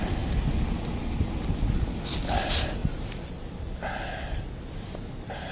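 Wind on the microphone with a steady low rumble of street traffic, and three short hiss-like sounds near the middle and end.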